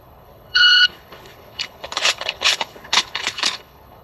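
Shot timer's start beep, then a quick run of sharp clicks as shells are loaded into an empty shotgun. The first loud shotgun report comes just at the end.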